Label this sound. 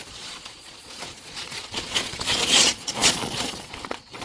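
rustling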